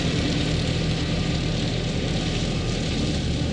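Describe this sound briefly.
John Deere 5075E tractor's diesel engine running steadily while pulling an E12 flex-wing rotary mower through pasture.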